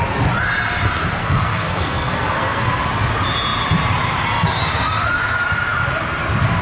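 Hubbub of distant voices with frequent irregular dull thuds.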